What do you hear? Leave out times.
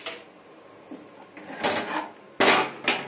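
A metal cooking pot knocking and clanking as it is handled and set onto the grate of a lit gas stove burner to cook rice: about seven sharp knocks.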